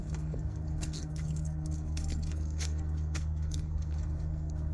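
Light, irregular crunching and ticking of footsteps on dry ground litter of pine needles and leaves, over a steady low hum from a motor or machine running somewhere close.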